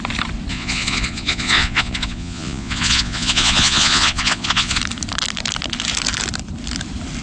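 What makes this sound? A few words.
plastic packet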